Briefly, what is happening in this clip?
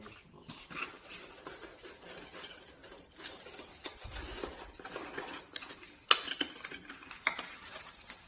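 Handling noises of packing: irregular rustling, light knocks and clicks as a soundbar's adapter, cables and plastic bags are put into a cardboard box.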